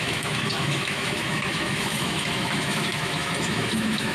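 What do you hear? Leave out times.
Sliced onions frying in oil in a pressure cooker, sizzling steadily as a spatula stirs them, with a few faint scrapes and ticks.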